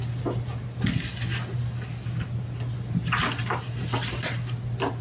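Stiff black cardstock page being handled and turned over, giving irregular papery rustles and scrapes in two spells, over a faint steady low hum.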